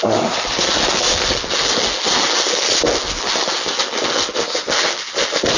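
Plastic courier mailer bag crinkling and being torn open by hand: an uneven crackling rustle with a few sharper rips and snaps, the bag tough to open.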